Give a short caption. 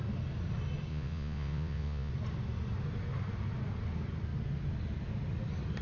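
Steady low street-side rumble, with a few faint clicks and short high tones over it.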